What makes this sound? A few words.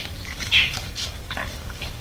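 puppy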